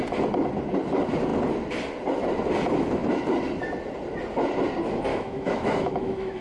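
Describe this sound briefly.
Ride inside a JR East 701 series electric train car: wheels clacking over rail joints and points as the train slows into a station, the running noise fading steadily.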